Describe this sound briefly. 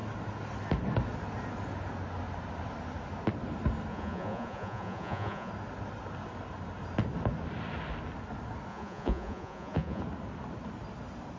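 Aerial firework shells bursting in the distance.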